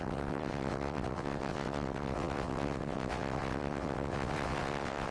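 Wind buffeting the microphone over the steady noise of a motorboat running fast across the water.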